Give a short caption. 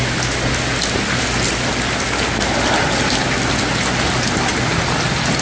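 Steady light rain falling on tin roofing and the wet yard.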